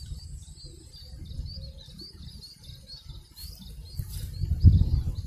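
Birds chirping in quick repeated short notes, with a thin steady high insect-like whine that stops about half a second in. An uneven low rumble underneath grows much louder about four and a half seconds in.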